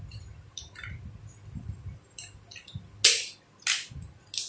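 Crisp fried papadam crackling and snapping in several sharp bursts in the second half, the loudest a little over three seconds in, over softer low sounds of eating by hand.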